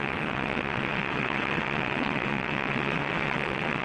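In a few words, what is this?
truck engine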